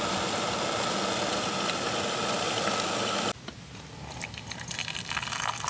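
Kettle on a small stove giving a steady hiss as it steams at the boil, cut off suddenly about three seconds in. Then hot water is poured from the kettle into a mug, splashing and growing louder toward the end.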